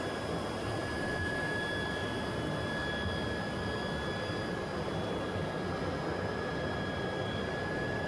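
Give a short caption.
Steady mechanical whir with a thin, steady high whine over it.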